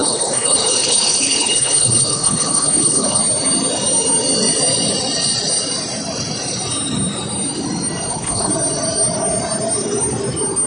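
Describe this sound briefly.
Large heavy-duty lathe running as it turns a big steel roll.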